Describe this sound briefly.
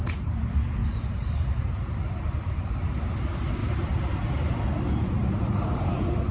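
A golf club striking a ball off a range mat.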